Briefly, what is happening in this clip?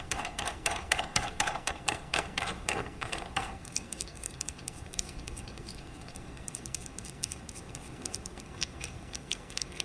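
Small metal valve springs, valves and bucket tappets clicking and tapping against a metal model-engine cylinder head as they are fitted by hand.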